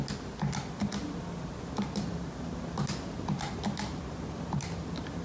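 About a dozen faint, irregular clicks of calculator keys being pressed while the value 2 × 7 × 75 is worked out.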